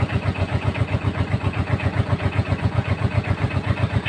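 An engine idling steadily nearby with an even low throb, about five beats a second.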